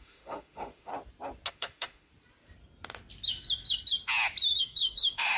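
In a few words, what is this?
myna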